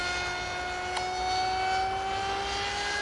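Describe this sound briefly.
Electric motor of a Pushy Cat Jet RC model plane whining in flight, one steady pitched tone that rises slowly.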